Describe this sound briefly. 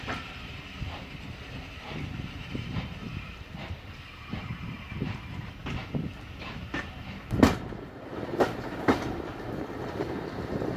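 Train coaches rolling slowly with scattered clicks and knocks from the wheels and couplings.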